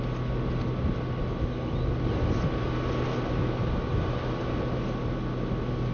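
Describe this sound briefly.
A steady mechanical drone.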